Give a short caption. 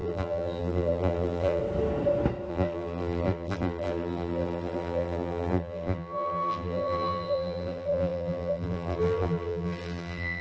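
Electric commuter train passing close and pulling away, its wheels clicking over the rail joints under a steady squeal of wheels on rail.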